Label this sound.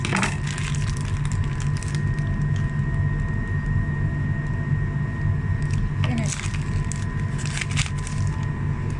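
paper wrapper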